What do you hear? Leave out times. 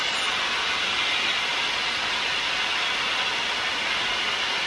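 Fully automatic crystal-pendant machine running with a steady mechanical hiss and whir.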